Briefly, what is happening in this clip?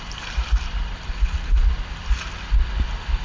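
Floodwater sloshing around something moving through it.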